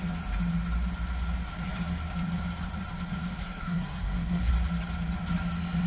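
Steady low mechanical hum with faint high steady tones above it, unchanging throughout.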